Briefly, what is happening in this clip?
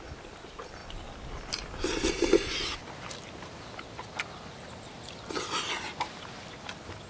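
Eating sounds from a bowl of beef-brisket doenjang noodle soup: scattered light clicks of utensils.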